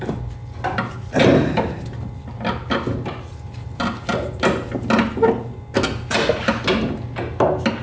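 Starter motor knocking and scraping against metal in the engine bay as it is worked into its mounting by hand: a series of irregular clunks and rubs, the loudest about a second in.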